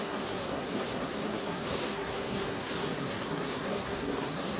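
A duster rubbing chalk off a chalkboard in quick, repeated back-and-forth strokes, a steady scrubbing noise.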